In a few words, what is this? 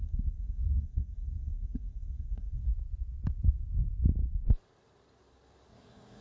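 washing machine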